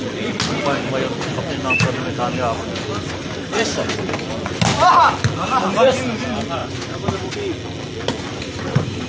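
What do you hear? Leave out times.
Volleyball rally: the ball is struck by players' hands and forearms several times, each hit a single sharp smack, over a steady hubbub of spectators' voices.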